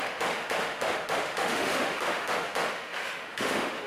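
Heavy gunfire in clashes: many rapid shots overlapping in an echoing wash, thinning out near the end.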